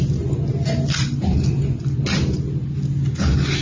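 Kitchen knife peeling the skin off a raw green banana: a few faint, short clicks and scrapes over a steady low hum.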